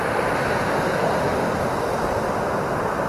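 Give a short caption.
Ocean surf breaking and washing up a sandy beach: a steady, rushing wash that slowly swells and eases as the waves come in.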